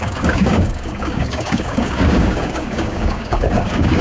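Water slapping and lapping against a small boat's hull, with wind on the microphone and a few irregular dull knocks.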